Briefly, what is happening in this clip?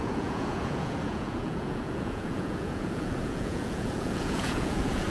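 Atlantic surf breaking and washing up the beach in a steady rush, with wind buffeting the microphone.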